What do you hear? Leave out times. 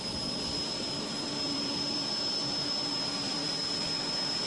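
Rock & Rocker 16-inch 15-amp corded electric dethatcher running steadily, a high motor whine over a lower hum, as its tines, lowered to setting two, rake dead grass out of the lawn. It grows quieter as it moves away and louder again over the last part as it comes back.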